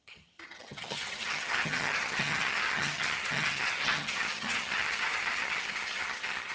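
Audience applauding: dense clapping starts about half a second in, holds steady, and begins to fade near the end.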